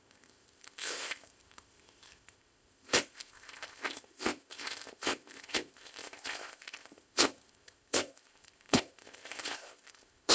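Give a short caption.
Hands kneading and squeezing thick glossy slime: irregular sticky crackles and pops as trapped air bursts out.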